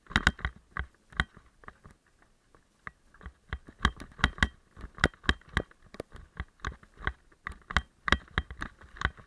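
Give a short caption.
Mountain bike clattering and rattling down a rough, rocky singletrack: irregular knocks and rattles as the wheels hit loose stones.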